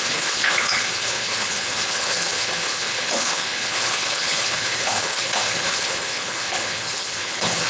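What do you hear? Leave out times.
Pork cubes sizzling in a wok, a steady frying hiss.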